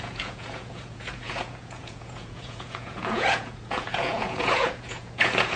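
Zipper on a fabric shoe bag being pulled shut in three short runs, starting about two and a half seconds in. Before that, the bag rustles softly.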